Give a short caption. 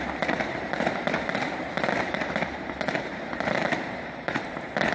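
Fireworks display: aerial shells bursting in a rapid, continuous string of bangs and crackles.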